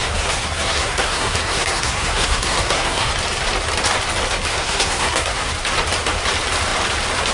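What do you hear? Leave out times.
Steady rain falling, a dense hiss of drops with many small pattering taps. A constant low rumble runs underneath.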